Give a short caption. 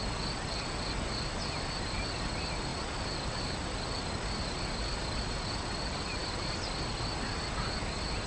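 Shallow river running over stones, a steady even rush of water. A continuous high, fast-pulsing chirping and a thin steady high tone run over it, with a few faint short chirps.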